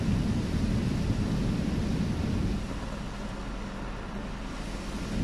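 Car-wash water spraying over the windshield and body of a car, heard from inside the cabin: a steady rushing noise with a deep rumble, easing a little about two and a half seconds in and building again near the end.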